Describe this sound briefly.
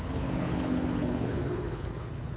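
A motor engine running with a steady low drone.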